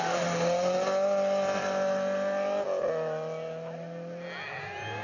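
A Peugeot 205 rally car's four-cylinder engine running hard at steady high revs, the note breaking briefly about three seconds in and then fading as the car goes away. Near the end a second rally car's engine rises in pitch as it approaches.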